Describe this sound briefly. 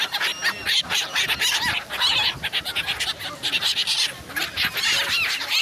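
A large flock of black-headed gulls calling, with many shrill cries overlapping continuously.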